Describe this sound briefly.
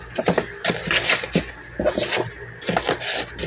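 Paper banknotes rustling and crinkling as they are handled and slid into a cardstock envelope.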